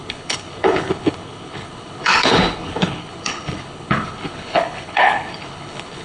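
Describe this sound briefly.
Knocks and clinks of a Blue Leaf mixer grinder's stainless-steel jar being handled and lifted off its plastic motor base, with about a dozen sharp, separate strikes.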